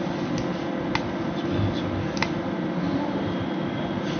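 Steady room hum with a few short, sharp computer-mouse clicks, the clearest about one second and two seconds in.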